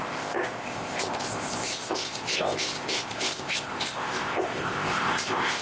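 A large knife slicing a giant trevally fillet into pieces on a wooden chopping block, each stroke ending in a short knock of the blade on the wood, irregularly about once a second, the sharpest just under half a second in.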